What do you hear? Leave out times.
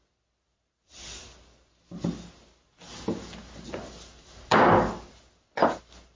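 A mallet striking a four-prong leather stitching chisel, punching stitch holes through layered leather: rapid metallic clinks in two busy runs.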